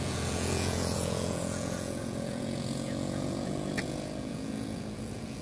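Motorcycle passing close at speed, its engine note sliding down in pitch as it pulls away and fades.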